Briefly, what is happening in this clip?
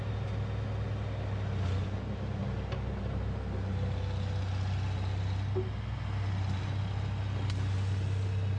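Diesel engine of heavy earth-moving equipment, a bulldozer or excavator, running steadily at work.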